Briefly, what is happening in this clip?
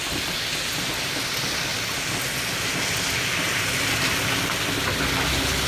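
Steady rain with thunder.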